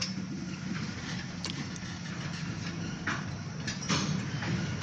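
Freight train of covered grain hoppers rolling slowly past, a steady low rumble with a few sharp clicks from the wheels and couplers, muffled through the windows of a parked car.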